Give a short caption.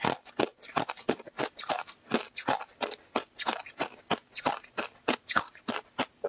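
Close-miked crunching of freezer frost being bitten and chewed.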